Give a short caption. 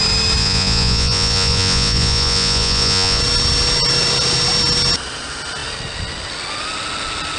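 Electric motors of a LEGO Technic RC amphibious vehicle whining steadily while it runs on water, over a low rushing water noise.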